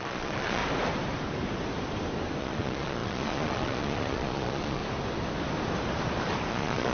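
Ocean surf washing on a shore as a steady wash of noise. It fades in at the start, with a swell of breaking waves about half a second in and another near the end.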